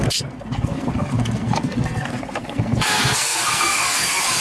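Handheld cordless drill running steadily for about two seconds, starting about three seconds in. Before it there are light knocks and handling sounds.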